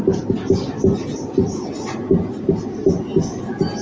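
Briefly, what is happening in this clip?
Marker writing on a whiteboard: an uneven run of short strokes and taps as words are written out.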